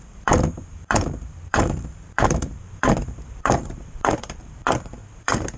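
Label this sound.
axle shaft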